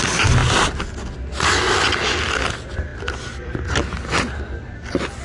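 Handling noise: scraping and rustling in two stretches, then a few sharp clicks in the second half.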